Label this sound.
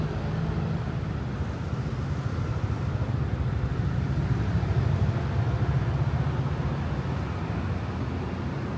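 street traffic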